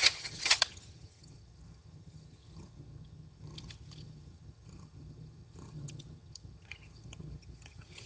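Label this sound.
cat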